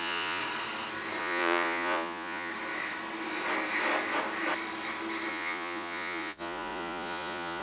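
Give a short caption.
Woodworking sounds: a hand carving tool scraping and clicking quietly on wood.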